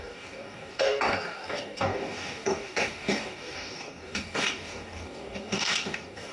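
A dozen or so irregular light clinks and knocks against a clay serving dish as hands spread torn pieces of flatbread across it, the loudest about five and a half seconds in.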